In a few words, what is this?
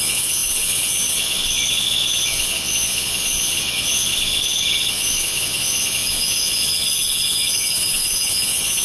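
crickets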